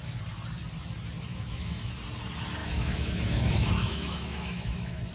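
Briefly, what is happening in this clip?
Steady outdoor background noise.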